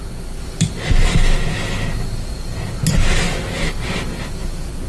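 A man breathing out twice near the microphone, about two seconds apart. Each breath is a roughly second-long airy rush, and each starts with a short sharp click.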